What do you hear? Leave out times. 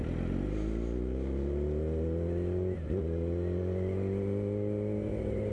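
Kawasaki ZX-10R's inline-four engine on the move.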